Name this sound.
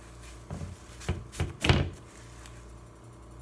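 paper towel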